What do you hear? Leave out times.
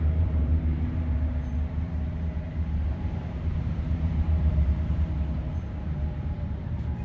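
Machinery running with a steady low hum.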